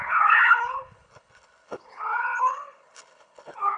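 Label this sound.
animals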